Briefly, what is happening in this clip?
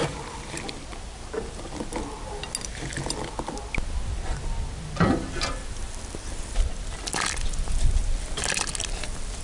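Scattered knocks and clinks of a cast-iron cauldron and its lid being handled.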